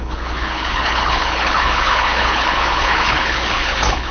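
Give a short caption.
Lionel O-gauge Polar Express trolley running on FasTrack.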